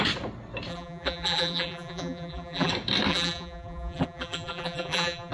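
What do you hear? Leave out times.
Small metal bolts and nuts clicking and rattling as they are handled by hand at a UTV's cab-frame mirror mount: scattered light clicks and rustles.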